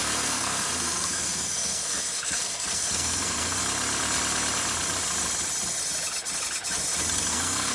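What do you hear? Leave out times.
Toyota 4A-C carburetted four-cylinder engine idling with its automatic choke removed.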